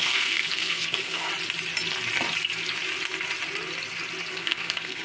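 Sliced onions sizzling steadily in hot oil in a karahi while a steel spoon stirs them, the onions frying toward golden brown.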